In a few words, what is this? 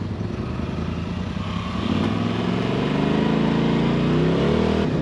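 side-by-side engine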